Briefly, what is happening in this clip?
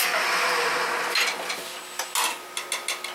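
Wood lathe spinning a yellow birch bowl.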